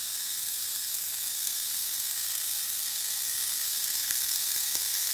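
Hanger steaks sizzling on hot grill grates: a steady searing hiss, with a few small crackles in the last second or so.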